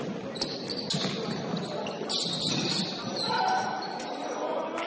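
Basketball game play on an indoor court: the ball bouncing and scattered sharp knocks, the loudest about a second in, with high squeaks in between.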